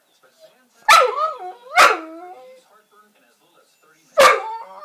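Boxer–Rhodesian Ridgeback mix dog 'talking': three loud bark-like calls, two close together about half a second in and one near the end. Each starts sharply and slides down in pitch into a drawn-out moan, and the last trails off into a wavering whine.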